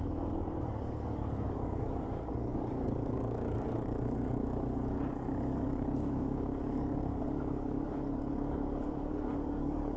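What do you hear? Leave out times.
Yamaha TW200's small single-cylinder four-stroke engine running steadily under way.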